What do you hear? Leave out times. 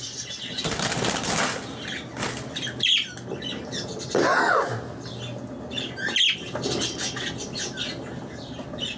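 Pet budgerigars in a wire cage: bursts of wing flapping and rustling.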